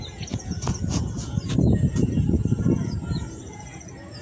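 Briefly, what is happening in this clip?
Small birds chirping and twittering in the background.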